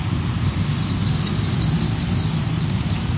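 Insects chirping in quick, repeated high-pitched pulses over a steady low rumble.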